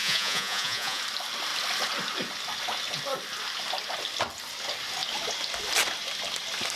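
Shower spray running steadily, a constant hiss of water with small irregular splashes as it falls on a person and the tiles. About six seconds in there is a single sharp knock.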